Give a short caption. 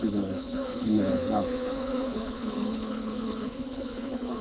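Many bees buzzing close to the microphone inside a hollow tree trunk: a steady drone with the pitch wavering as individual bees fly near and away. The bees are trapped in the trunk and trying to get out.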